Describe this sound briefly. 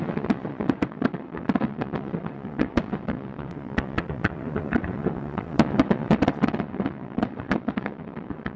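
Aerial fireworks shells bursting in a continuous barrage.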